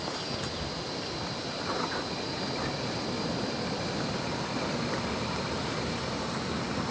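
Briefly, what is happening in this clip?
A car coming slowly along a dirt road: faint, steady tyre and engine noise.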